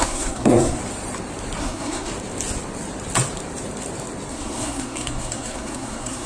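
A stack of padded bubble mailers set down on a wooden table with one dull thud about half a second in, then a sharp tap near the middle, amid soft rustling of the mailers and a plastic polymailer being handled.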